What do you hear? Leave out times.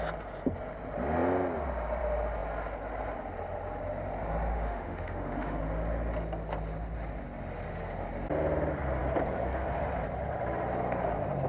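Off-road 4x4 engine revving hard under load on a steep climb, its pitch rising and falling.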